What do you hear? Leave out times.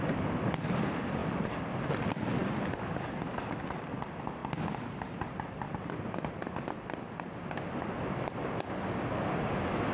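Fireworks display.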